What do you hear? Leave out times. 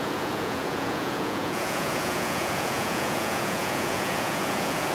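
Whitewater rapids rushing steadily as river water pours over a rocky drop.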